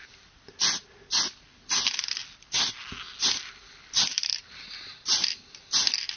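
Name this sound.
spray paint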